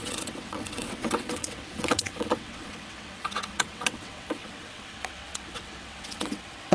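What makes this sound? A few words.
wiring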